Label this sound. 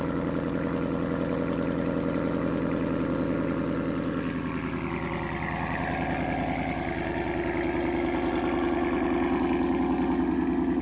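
car engine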